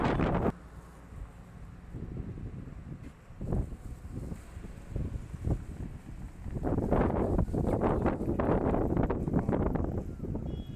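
Wind buffeting the phone's microphone in loud, rough gusts. It cuts off suddenly about half a second in, stays low with a few short thumps, and picks up again strongly past the middle.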